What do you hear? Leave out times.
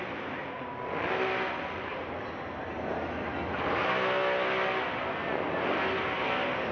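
A vehicle engine in the parade revving repeatedly.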